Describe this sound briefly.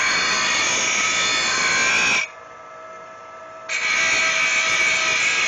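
Bench grinder's fine wheel grinding the edge of a steel lawn mower blade to sharpen it, in four passes of loud metal-on-stone rasping. Between passes the grinder runs on its own with a steady hum.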